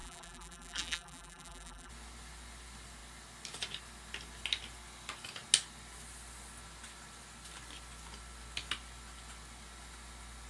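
A low steady room hum with a handful of light, sharp taps and clicks from a pencil and hands on paper on a tabletop. The taps come singly or in short clusters, most of them in the middle.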